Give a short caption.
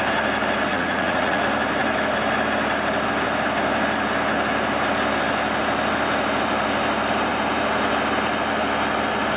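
Portable line boring machine running steadily: its electric drive unit turns the boring bar through a pin bore on an excavator's frame, a steady mechanical whine with several held tones.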